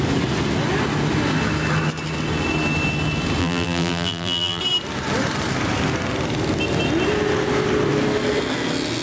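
A column of motorcycles and scooters riding past one after another at low speed, several engines running at once at different pitches. One engine revs up a little after the middle, and another holds a steady note near the end.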